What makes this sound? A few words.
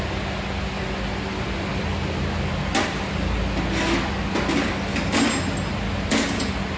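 tool knocks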